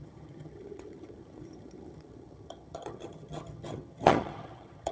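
Steel scriber scratching a marking line on a steel plate: a few short scraping strokes, the loudest about four seconds in, then a light click near the end.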